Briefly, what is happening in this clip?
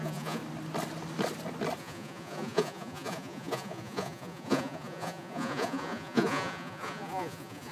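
A long PVC pipe being driven up and down in a sewer cleanout to plunge a blocked line, giving a run of irregular sharp knocks for most of the time.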